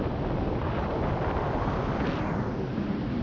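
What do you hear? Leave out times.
Wind rushing past a GoPro's microphone in flight: a steady rush.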